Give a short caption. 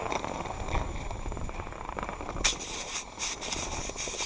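Wind rumbling on the microphone of a handheld camera on a ski slope.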